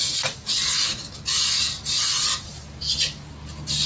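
Paper and card rubbing and rustling as a white card sleeve is handled and slid against a small wooden compartment box, in several short scraping strokes.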